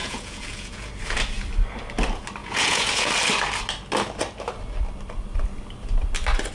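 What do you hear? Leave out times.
Mini cereal boxes being opened by hand: the inner plastic bag crinkling and the cardboard tearing, with shredded wheat biscuits tipping into a bowl.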